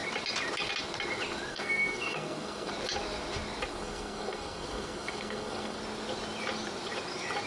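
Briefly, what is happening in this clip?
Scattered sharp metal clicks and knocks as the chair's steel frame tubes, bolts and Allen key are handled and fitted together, with birds calling in the background.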